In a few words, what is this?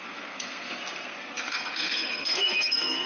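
metal parts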